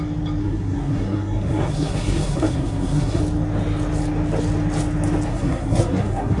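A wooden skewer clinks once against a glass bowl, then a hand tears and squeezes raw minced meat in the bowl with soft, wet, squishing sounds, over a steady low hum.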